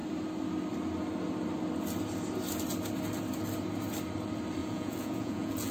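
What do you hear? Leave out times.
Prestige induction cooktop running.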